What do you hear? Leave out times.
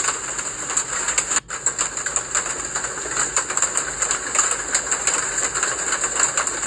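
Harsh, dense hiss full of fast crackling clicks.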